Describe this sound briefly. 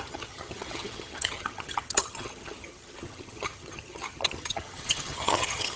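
Several people biting into and chewing sugar-coated fried twisted doughnuts (kkwabaegi), with frequent irregular small crunches and clicks.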